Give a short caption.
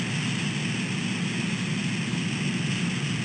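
Steady low rumble of road traffic with a faint hiss of rain.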